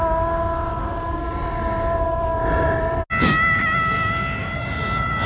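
A faint, steady pitched tone held for about three seconds, cut off abruptly, then a second, higher held tone.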